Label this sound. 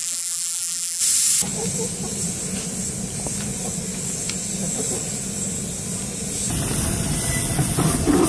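hiss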